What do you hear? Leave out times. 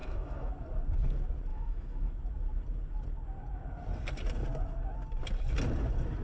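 Car cabin noise picked up by a dashcam while driving on a rain-wet highway.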